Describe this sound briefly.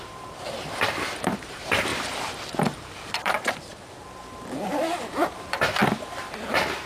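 A scoped rifle being slid into a padded denier-fabric gun case and the case being handled: fabric rustling with a series of irregular knocks and bumps.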